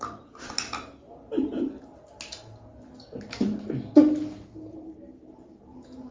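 People eating whole cooked crab by hand: scattered sharp cracks and clicks of crab shell being bitten and picked apart, with a few short murmured hums in between.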